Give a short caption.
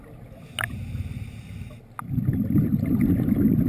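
Scuba diver breathing through an open-circuit regulator close to the microphone.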